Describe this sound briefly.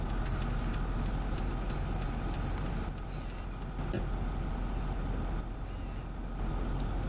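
Steady engine drone of heavy machinery on a building site.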